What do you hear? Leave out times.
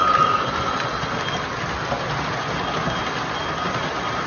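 O scale model train running on three-rail track: a steady rumble of metal wheels on rail.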